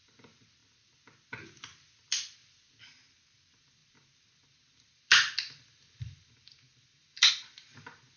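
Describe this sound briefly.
Irregular sharp snaps and clicks of a small glued plastic speaker case being pried apart with a small flathead screwdriver. The plastic clip tabs crack as the glued seam gives way, and a few of the snaps are loud.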